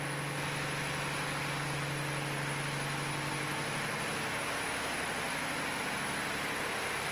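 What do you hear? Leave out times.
Fishing boat's inboard diesel engine running steadily in the engine room.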